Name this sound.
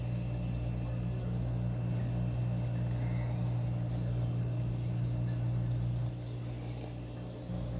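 hum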